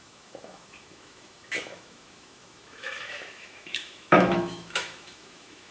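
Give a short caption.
Tableware being handled: a few light clicks.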